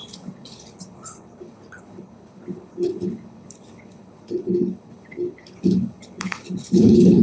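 Cabin of a moving Volvo B11R coach: faint clicks and rattles over a low hum. Short low-pitched sounds come about two and a half and four and a half seconds in, and a louder one starts near the end.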